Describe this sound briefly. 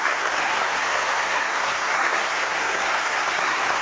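Studio audience applauding, a steady dense clapping.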